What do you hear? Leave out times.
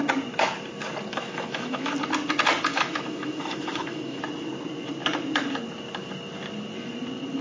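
Scattered small clicks and taps as a washer and knob are pushed onto the encoder shaft of a bench power supply and the unit is handled.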